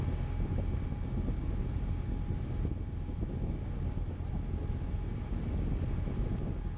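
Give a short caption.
Touring motorcycle engine and road noise while riding.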